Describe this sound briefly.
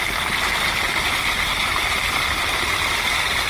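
A steady, even rush of running water.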